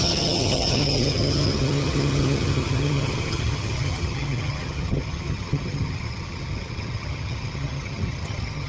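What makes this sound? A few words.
diesel train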